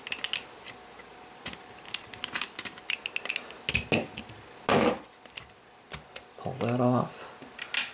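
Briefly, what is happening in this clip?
Small screwdriver working a screw out of the plastic truck of a model freight car.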